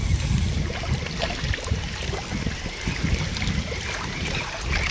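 Wind buffeting the microphone, an uneven low rumble, with a few faint light ticks over it.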